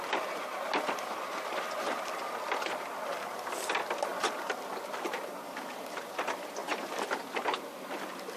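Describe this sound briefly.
A boat engine running steadily, with irregular sharp knocks and clicks scattered over it.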